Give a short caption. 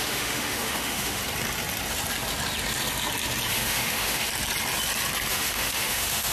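Water trickling and splashing into a koi pond from its waterfall, with road traffic in the background.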